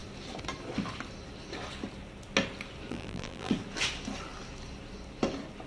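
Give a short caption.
Paneer cubes and capsicum pieces being mixed by hand with curd in a non-stick pan, with scattered light knocks and taps against the pan.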